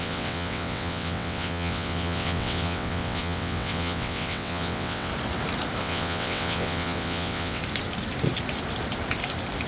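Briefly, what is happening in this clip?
Moderate rain falling steadily, with many individual drops ticking on nearby surfaces.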